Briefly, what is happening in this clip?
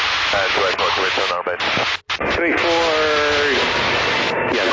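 Aircraft intercom and radio audio.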